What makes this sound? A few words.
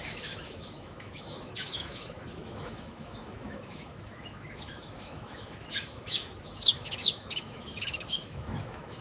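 sparrow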